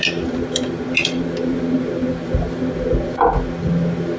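Scattered small metallic clicks and ticks of a washer and nylon-insert lock nut being handled and started by hand on an air spring's air-inlet stud, with one louder click about three and a half seconds in. A steady low hum runs underneath.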